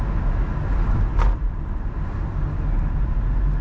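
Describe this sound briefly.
A car driving, with a steady low rumble of road and engine noise.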